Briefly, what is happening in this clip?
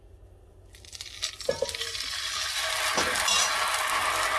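A few light clinks of utensils against a frying pan.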